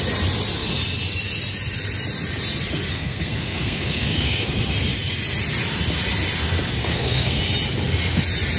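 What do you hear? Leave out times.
An intermodal container train's freight cars rolling past, a steady loud rumble of wheels on rail with a thin high-pitched wheel squeal over it.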